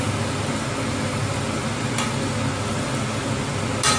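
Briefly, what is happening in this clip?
Omelette frying in a pan on a gas burner, worked with a metal spatula.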